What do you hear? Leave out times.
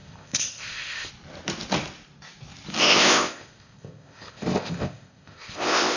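Packing tape on a cardboard carton being slit with a utility knife and torn, with cardboard flaps scraping and rustling as the box is opened, in a series of separate short strokes.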